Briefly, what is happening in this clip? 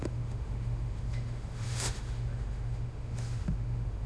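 Steady low hum of a car cabin.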